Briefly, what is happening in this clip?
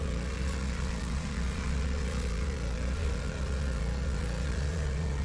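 Steady mechanical drone of a running motor, made of several level low tones that hold unchanged.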